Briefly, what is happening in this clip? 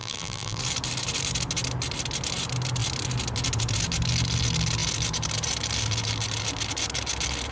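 Air and coolant hissing and spitting out of an opened intercooler bleed screw on an Audi supercharged 3.0T V6 as the cooling system is pressurised.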